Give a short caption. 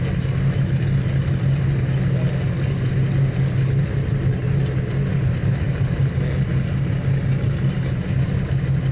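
Motorboat's engine running steadily while the boat is underway, heard from on board: a constant low drone that holds the same pitch and level throughout.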